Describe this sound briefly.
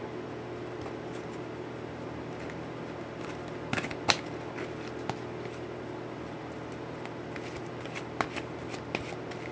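A deck of Myths and Mermaids oracle cards shuffled by hand: soft, scattered card-on-card slaps and rustles.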